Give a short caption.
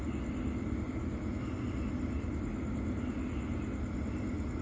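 Steady low rumble and hum of background noise.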